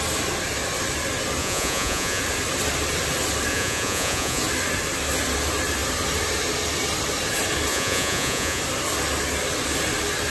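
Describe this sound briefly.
Handheld hair dryer blowing a steady rush of air.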